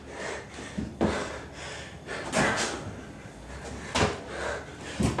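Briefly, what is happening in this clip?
A man doing burpees on a gym floor: sharp slaps and thuds as his body drops to the floor and he jumps and lands, about five in all, between loud, heavy breaths.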